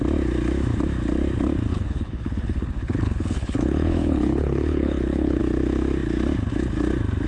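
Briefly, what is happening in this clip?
KTM 450 four-stroke single-cylinder dirt bike engine running under load on a trail ride, heard on board, with the throttle opening and easing off.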